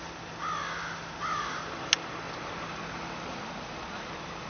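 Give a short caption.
Outdoor ambience.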